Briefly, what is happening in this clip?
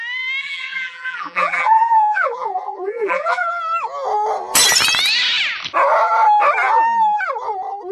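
Animal yowling and howling.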